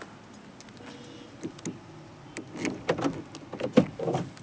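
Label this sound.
car door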